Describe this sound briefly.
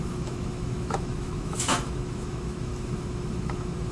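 Steady room hum with a constant low tone. Over it come a few faint clicks and taps of a small precision screwdriver working the bottom-plate screws of a mini PC.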